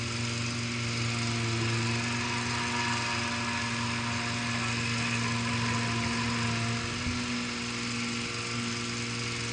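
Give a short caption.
Engine of a Eurodig Dumpy 800 mini dumper running steadily.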